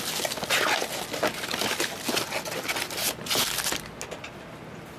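Foil wrapper of a Panini Select football trading-card pack crinkling and tearing as it is opened by hand. The crinkling stops about four seconds in.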